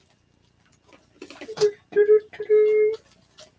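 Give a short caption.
Hands working a mesh wreath and its wire frame: a few light clicks and faint rustling.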